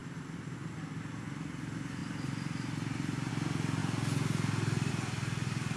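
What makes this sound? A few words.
vehicle engine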